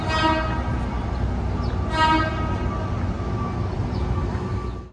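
A vehicle horn honks three short times, two close together at the start and a third about two seconds in, over steady city street traffic noise. The sound drops out briefly near the end.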